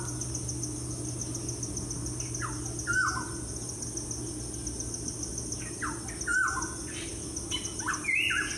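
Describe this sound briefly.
Birds chirping.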